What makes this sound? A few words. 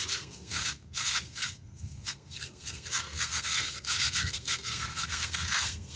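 brush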